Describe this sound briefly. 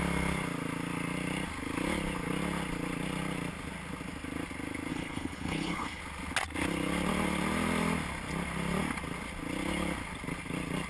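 Yamaha WR450F dirt bike's single-cylinder four-stroke engine running under load, revving up and down as the bike is ridden over rough trail. A few sharp knocks and clatter come from the bike jolting over rocky ground.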